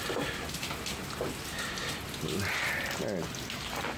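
Scattered faint clicks and handling noise from hands working the quick-release latch of a detachable sissy bar on a Harley-Davidson's docking hardware, trying to get it to pop out.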